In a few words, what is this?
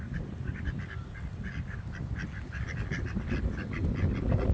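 duck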